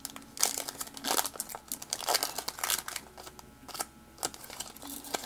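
Foil wrapper of a 2014 Topps Series 1 baseball card pack being torn open and crinkled by hand, with irregular crackles and rips.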